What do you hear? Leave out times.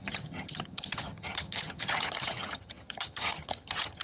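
Plastic package of a Kracie Neru Neru Nerune candy kit crinkling in a rapid, irregular run of crackles as it is handled and cut open with scissors.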